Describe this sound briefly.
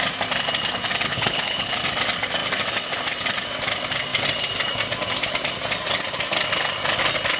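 Electric hand mixer running steadily, its beaters whirring and rattling through creamed cream cheese and sugar in a glass bowl.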